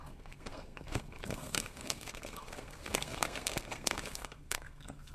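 Plastic snack bags crinkling as they are handled, with many short scattered crackles.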